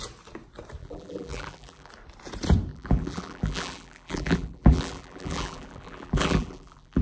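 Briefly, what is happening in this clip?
Hands squishing and kneading glossy slime mixed with clay and glitter, making a steady run of irregular clicks, pops and crackles as it is folded and pressed.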